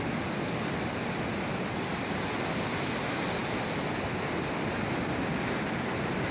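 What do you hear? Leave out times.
Ocean surf: a steady rush of small waves breaking and washing in, swelling a little as individual waves break.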